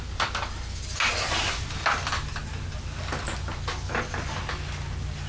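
Footsteps and knocks on the steel deck of a ship's bridge: two sharp knocks about a second apart and a few lighter clicks, over a steady low hum, with a brief high bird chirp near the middle.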